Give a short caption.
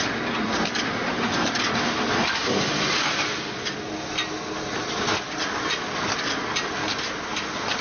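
Wire mesh panel welding machine running: frequent short clanks and knocks of the welding and mesh-pulling mechanism over a steady machinery noise.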